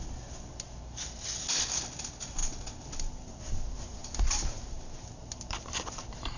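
Scattered clicks and short rattles of window blinds being closed and a room light being switched off, with a sharp click about one and a half seconds in.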